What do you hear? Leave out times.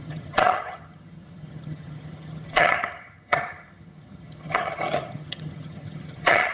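Chef's knife slicing baby dill pickles lengthwise on a wooden cutting board: about six cuts, each a short crunch through the pickle ending in a sharp knock of the blade on the board.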